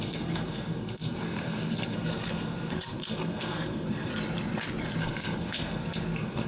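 Close-miked eating sounds: a person chewing a mouthful of macaroni and cheese, with short wet mouth clicks and smacks scattered every second or so over a steady low hum.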